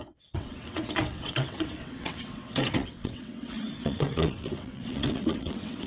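Irregular plastic knocks and clicks from a CCH Endurance cal hypo chlorine feeder as its tablet cartridge is set back in and its handled lid is fitted and turned, over a steady low hum.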